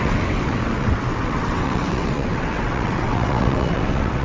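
Steady road traffic noise from cars passing on a street, a continuous rush with a low engine hum beneath it.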